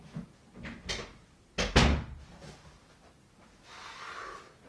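Knocks and bumps of a door being handled off-screen, the loudest a sharp thud about two seconds in. Near four seconds there is a short rustle as a large box is carried in.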